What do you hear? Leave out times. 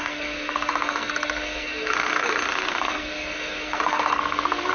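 Electric hand mixer running steadily, its beaters churning chocolate cake batter in a ceramic bowl.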